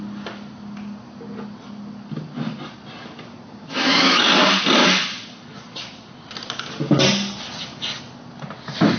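Cordless drill running faintly as it drives a screw into a wooden box, then two loud scrapes about four seconds in, followed by a series of wooden knocks and scrapes as the box is handled and stacked.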